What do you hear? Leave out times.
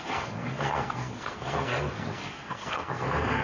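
Two boxer dogs play-fighting, mouth-wrestling with a long, irregular run of low growls and grumbles. The growling is play, not aggression.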